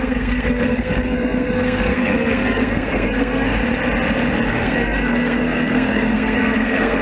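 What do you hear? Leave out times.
Open-wheel race car engine at racing speed, heard onboard: a loud steady run whose pitch slowly rises and dips as the car works around the oval, mixed with wind noise.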